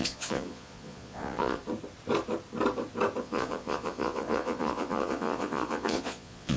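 Fabric scissors cutting through thin dress fabric, a quick series of crisp snips as the blades close along a curved line, with a louder knock near the end.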